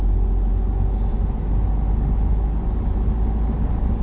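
Cabin noise of a Peugeot car with a manual gearbox, accelerating gently on an urban road: a steady low engine and road rumble heard from inside, whose engine hum shifts slightly about three seconds in.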